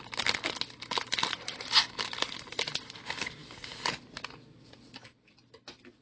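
Foil wrapper of a 2020 Donruss baseball card pack crinkling and crackling as it is torn open and pulled off the cards; the crackling dies down about four seconds in, leaving a few faint clicks.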